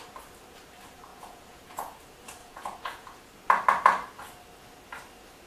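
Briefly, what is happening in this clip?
Wooden spoon stirring a bowl of zucchini stuffing, knocking against the bowl a few times.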